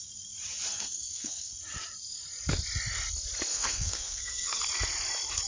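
Steady high-pitched chirring of insects in a summer garden, with leaves rustling and soft low bumps as plants are handled.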